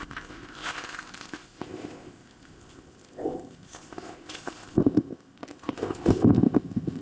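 Olive branches and leaves rustling and snapping as olives are picked off by hand, with irregular crunches of dry leaf litter underfoot.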